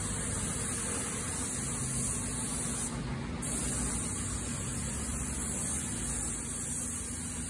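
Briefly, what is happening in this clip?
Gravity-feed paint spray gun hissing steadily on compressed air while spraying paint, with a steady low machine hum beneath it.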